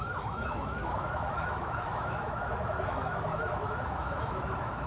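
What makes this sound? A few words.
siren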